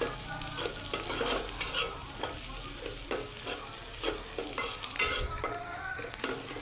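Metal spatula scraping and knocking against a metal pot, about two strokes a second, as chopped onion and green chillies are stirred while they fry in oil, with a light sizzle underneath.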